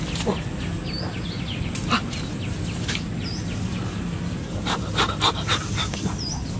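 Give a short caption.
Rural outdoor ambience.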